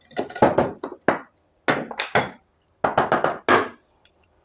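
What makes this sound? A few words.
ratchet wrench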